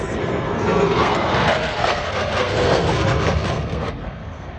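Blue Angels F/A-18 Super Hornet jet passing low and fast, its twin turbofan engines sweeping down in pitch as it goes by and fading about four seconds in.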